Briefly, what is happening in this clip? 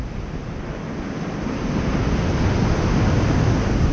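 Ocean surf breaking and washing up the beach, swelling and easing.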